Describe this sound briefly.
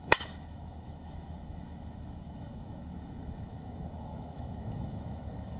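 A composite slowpitch softball bat, the Miken Freak Black MAXLOAD, striking a softball.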